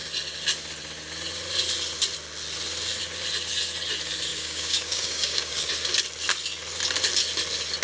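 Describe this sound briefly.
Gasoline brush cutter running at steady high speed while cutting weeds and grass, with a dense crackle of sharp ticks from the cutting head striking vegetation.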